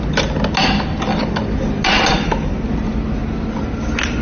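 Metallic clinks and knocks of a puller and hand tools on a Peugeot 208 air-conditioning compressor pulley held in a vise, as its bearing is being drawn out. There are four or five separate clinks, the loudest about two seconds in with a short ring.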